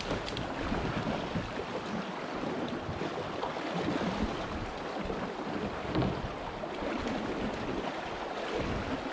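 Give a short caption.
Rushing river rapids and water churning around a man wading waist-deep as he drags a loaded canoe upstream, with a few brief knocks along the way.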